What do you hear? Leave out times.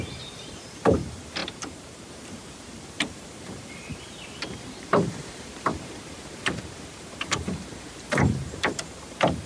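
Light, irregular hollow knocks against an aluminium-looking canoe hull, about a dozen scattered through.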